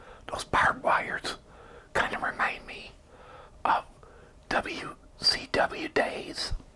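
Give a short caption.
A man whispering indistinctly, in short bursts with pauses between them.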